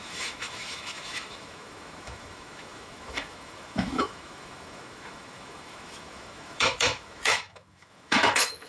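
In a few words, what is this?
power tool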